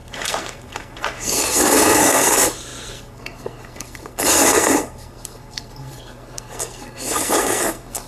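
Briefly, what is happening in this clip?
Close-miked eating.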